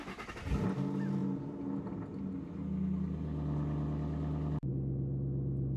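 2006 Ford Mustang GT's 4.6-litre three-valve V8, running without catalytic converters, starting up: it catches at once, flares up in revs within the first second, then settles over the next couple of seconds into a steady idle. Very loud, heard from the driver's seat. It is the first start on a freshly flashed ECU tune, and it idles well.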